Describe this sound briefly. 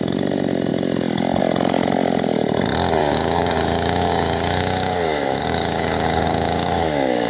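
Two-stroke MS 381 chainsaw at high revs, ripping lengthwise through a meranti log.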